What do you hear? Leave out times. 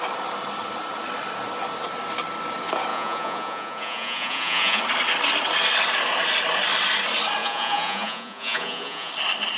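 Pressure-washer spray hissing against the metal drill press column and parts.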